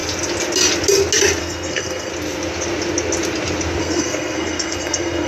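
A metal spoon clinks against an aluminium cooking pot three or four times about a second in as oil is spooned into it, over a steady background hiss.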